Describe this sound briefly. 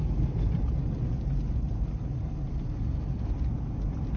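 A car driving on an unpaved gravel road, heard from inside the cabin.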